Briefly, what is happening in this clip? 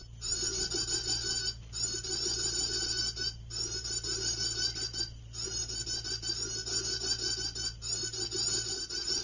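Bird-trapping lure call played through a loudspeaker.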